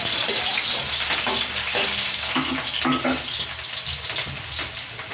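Chopped garlic and onion sizzling as they fry in oil in a steel wok, with a spatula scraping and tapping against the pan now and then. The sizzle slowly eases toward the end.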